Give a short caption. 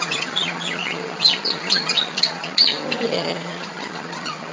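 Pet budgerigars chirping in quick, short, high twitters.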